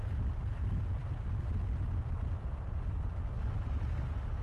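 Steady low rumble of a vehicle in motion, engine, road and wind noise, heard from on board.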